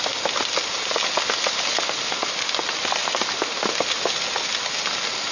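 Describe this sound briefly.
Rain pattering with scattered drips.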